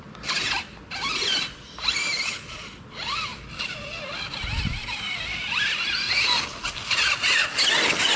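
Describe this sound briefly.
Traxxas E-Maxx 3906 RC monster truck with a 775 brushed can motor on 4S. Its all-steel transmission and steel spur and pinion gears whine, rising and falling with the throttle.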